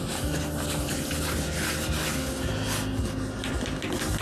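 Low humming tones that step in pitch every half second to a second, typical of 3D printer stepper motors running in the room, with faint scratchy rubbing of a paper towel wiped over a tablet's screen.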